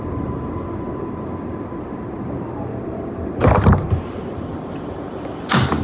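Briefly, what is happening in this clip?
R142A subway train braking into a station.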